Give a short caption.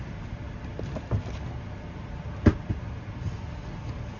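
Small plastic clicks and taps from an action figure's parts being handled and fitted.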